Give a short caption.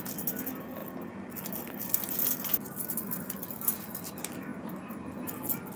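Thin wire bicycle spokes clinking and jangling lightly against each other and the metal hub as they are threaded into the hub flange, in scattered clusters of small metallic ticks.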